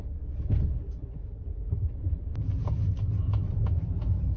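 Low, steady rumble with a few faint clicks scattered through it.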